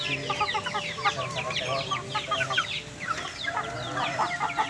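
Chickens clucking, with many short, high, downward-sliding chirps overlapping one another throughout.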